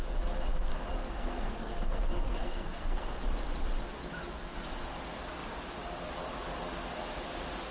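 Outdoor ambience with birds calling, including a quick run of high chirps about three and a half seconds in, over a low rumble that drops away about four and a half seconds in.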